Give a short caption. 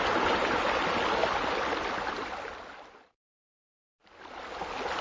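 Pool waterfall water feature splashing steadily.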